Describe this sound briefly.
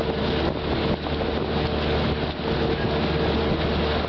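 Engine of a motorised bangka outrigger boat running steadily under way, a loud, even drone with a held note, over water rush and wind buffeting the microphone.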